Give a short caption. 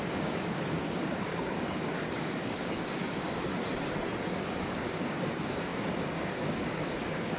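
Steady rushing outdoor noise, even and unbroken. A few faint, high, rapid trills come through it at intervals.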